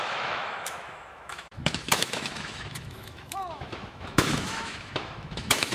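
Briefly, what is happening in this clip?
Shotgun shots.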